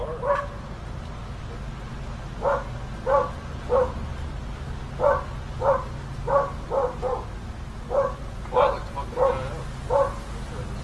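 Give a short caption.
A dog barking repeatedly: about fourteen short barks, a brief pause after the first two.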